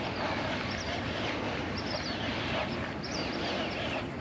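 Small birds chirping over and over in short high notes, over a steady outdoor hiss.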